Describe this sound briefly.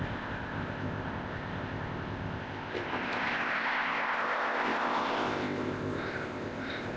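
City street ambience with traffic.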